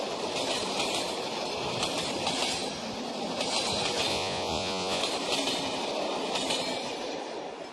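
Passenger coaches of a train passing close by: a loud, steady rumble of wheels on the rails that fades as the last coach goes by near the end.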